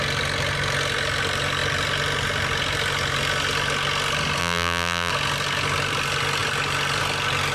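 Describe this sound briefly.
Antique farm tractor engine running steadily.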